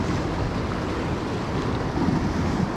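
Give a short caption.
Ocean surf washing steadily on the shore, with wind buffeting the microphone.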